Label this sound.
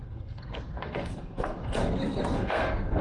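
footsteps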